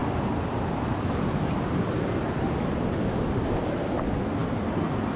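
Steady rush of a shallow, rocky mountain river running over stones and small rapids.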